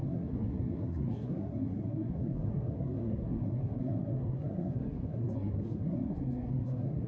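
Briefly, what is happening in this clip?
Steady road and engine noise inside a moving car's cabin, loud on the microphone.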